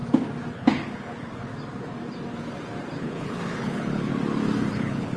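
A knife chopping small limes on a wooden cutting board, two sharp knocks in the first second. Then a passing motor vehicle, its noise swelling and easing off over a few seconds.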